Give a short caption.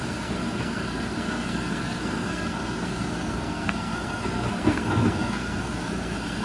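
JCB backhoe loader's diesel engine running steadily while the backhoe digs.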